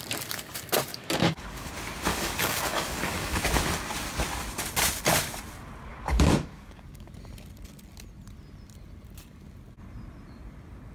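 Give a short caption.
Doors and a wheelie-bin lid banging shut.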